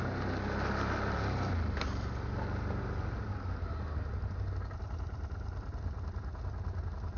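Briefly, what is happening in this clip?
ATV engine running.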